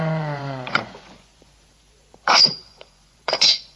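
A man's low groan lasting about a second, the creature moaning as it comes round on the laboratory table. It is followed by two short, sharp, loud sounds about a second apart.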